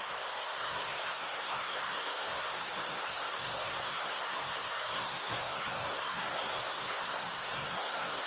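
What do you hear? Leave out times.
Waterfall's steady rush of falling water.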